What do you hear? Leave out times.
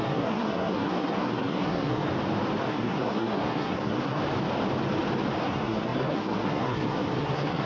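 Steady rushing of a fast-running mountain creek with waterfalls.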